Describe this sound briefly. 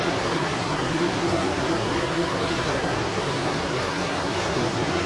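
Steady, loud hiss with a constant low hum tone under it, the background noise of an old lecture-hall recording, with no speech.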